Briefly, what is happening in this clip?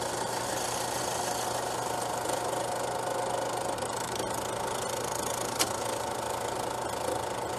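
Film projector running with a steady mechanical whir and rattle.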